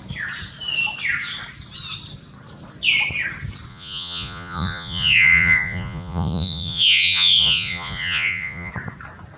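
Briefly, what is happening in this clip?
Many quick, high chirps sweeping downward in pitch, several often overlapping at different pitches: small birds calling.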